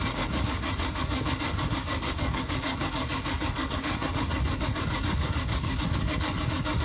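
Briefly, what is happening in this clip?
Carbureted MerCruiser 350 V8 inboard cranking over on its starter with an even, rhythmic churn and not catching: a cold start after two months in storage.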